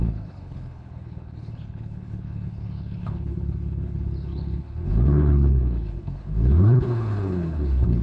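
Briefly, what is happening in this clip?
2022 Genesis G70's 3.3-litre twin-turbo V6 exhaust.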